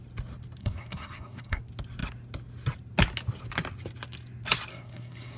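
Paper being folded and handled on a cutting mat, with scattered rustles, light taps and clicks and two sharper knocks about three and four and a half seconds in.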